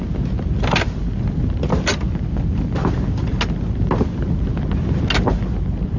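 Slow, heavy footsteps, six steps at about one a second, over a low steady rumble.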